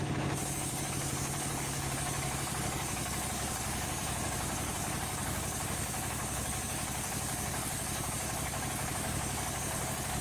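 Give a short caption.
Vertical band sawmill running and sawing along a log on its carriage: a steady machine drone under a dense hiss.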